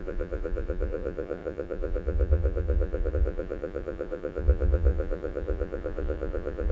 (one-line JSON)
{"title": "La Serena, Coquimbo Region, Chile - TRAFFIC SOUND - LIGHT", "date": "2011-02-15 23:57:00", "description": "THE SOUND OF A TRAFFIC LIGHT INTENDED TO HELP BLIND PEOPLE IN DOWNTOWN, LA SERENA, CHILE. AT SOME POINT YOU CAN HEAR THE LOVELY FRAN LAUGHS", "latitude": "-29.91", "longitude": "-71.25", "altitude": "26", "timezone": "America/Santiago"}